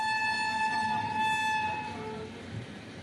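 Indian Railways locomotive horn sounding one long, steady blast that stops about one and a half seconds in. Underneath and after it comes the rumble and clatter of the train running on the rails.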